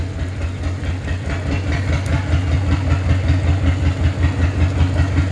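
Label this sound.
boat engine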